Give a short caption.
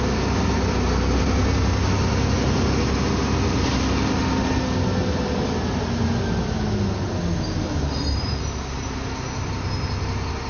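Diesel engine of an Alexander ALX400 double-decker bus heard from the upper deck, under a steady low rumble: the engine note falls as the bus slows.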